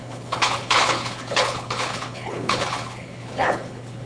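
Vanilla wafers poured from a cardboard box into a metal bowl, clattering in four or five short rattles.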